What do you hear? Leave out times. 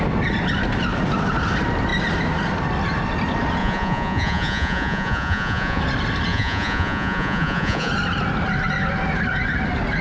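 Electric go-kart driven flat out: a steady rush of noise with whining tones that rise and fall as it speeds up and slows for the corners.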